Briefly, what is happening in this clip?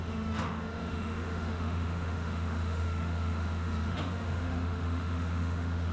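Caterpillar 320 hydraulic excavator's diesel engine running steadily under load while it digs, with a few sharp knocks from the bucket and boom scattered through.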